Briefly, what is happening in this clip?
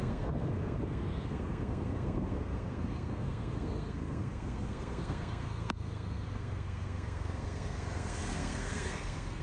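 Riding a Honda motor scooter in traffic: a steady low rush of wind on the microphone and the small engine and tyres running underneath.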